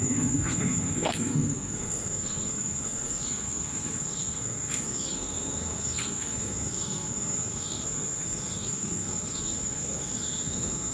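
Night insects singing: a steady high-pitched trill with shorter chirps repeating just under twice a second over it. A single sharp click about a second in.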